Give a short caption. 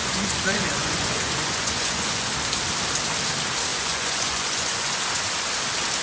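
Steady rain falling hard during a thunderstorm, an even unbroken hiss of drops.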